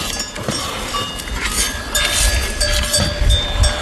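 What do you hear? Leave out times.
Bells on goats in a crowded pen ringing and clinking irregularly at several pitches, with scattered knocks among the flock.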